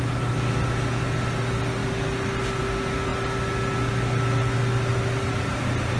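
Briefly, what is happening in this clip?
Steady low hum of running machinery or ventilation, with a few faint steady whining tones above it.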